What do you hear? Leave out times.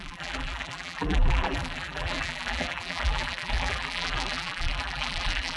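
Food sizzling and frying in a pan as it is stirred.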